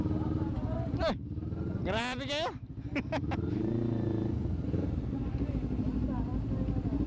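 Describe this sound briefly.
Kawasaki Ninja 400 parallel-twin engine running at low speed, its revs rising and falling while creeping along.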